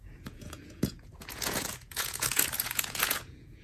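Clear plastic bag of diamond-painting drills crinkling as it is picked up and handled, preceded by a couple of light clicks. The crinkling starts about one and a half seconds in and stops just before the end.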